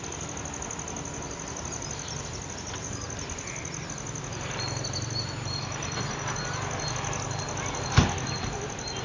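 Outdoor ambience of insects: a steady, high, rapidly pulsing trill, with faint short high bird-like notes from about five seconds in. One sharp click about eight seconds in is the loudest sound.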